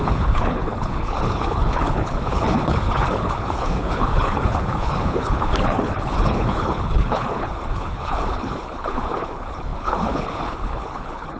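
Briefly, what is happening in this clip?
Water washing and splashing along the hull of an Aqua Marina Beta inflatable kayak as it is paddled at sea, mixed with wind buffeting the microphone.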